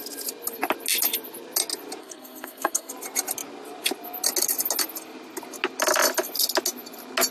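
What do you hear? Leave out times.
A 3/16 hex key working screws into a metal mounting bracket on the back of an EV charger housing, making irregular light metallic clicks and clinks.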